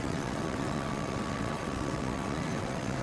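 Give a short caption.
Automatic horizontal hydraulic baler running, with a steady mechanical hum and several held tones.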